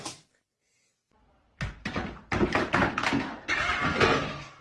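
A sudden loud thud right at the start. From about two seconds in comes a dense, rapid run of thuds, knocks and scuffling.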